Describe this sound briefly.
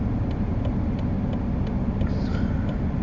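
A car's indicator flasher ticking steadily at an even pace, over the low hum of the engine idling, heard inside the cabin.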